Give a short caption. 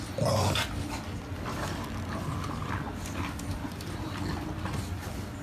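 English bulldog puppies playing tug with a plush snake toy, making low dog noises throughout.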